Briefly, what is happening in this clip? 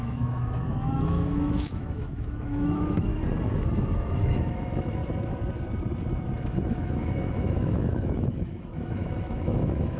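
Grand Zhidou A520 electric mini car heard from inside the cabin as it pulls away.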